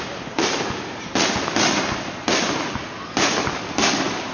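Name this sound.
fireworks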